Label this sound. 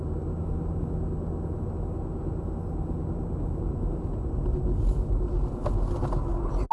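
censor bleep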